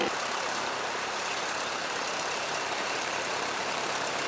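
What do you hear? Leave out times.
Vintage propeller aircraft engines in three edited shots. First a de Havilland Moth Minor flies past on take-off, its engine note falling in pitch.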